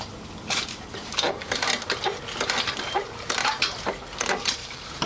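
Irregular scraping, rubbing and knocks from hands-on work at a motorcycle's front fork, made while the leaking fork seal is being checked for oil.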